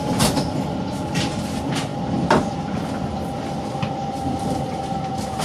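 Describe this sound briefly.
Inside a Korail Nuriro electric multiple unit slowing into a station: steady running noise with a faint whine that slowly falls in pitch as the train decelerates.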